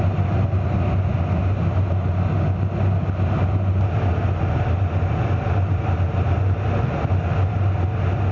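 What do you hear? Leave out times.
Steady drone inside a KC-135 Stratotanker's boom operator compartment in flight: engine and airflow noise with a low hum and a held mid tone.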